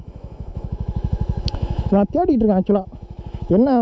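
Jawa 300's single-cylinder engine idling with an even, rapid thump from the exhaust, growing louder over the first two seconds. A single sharp click sounds about one and a half seconds in.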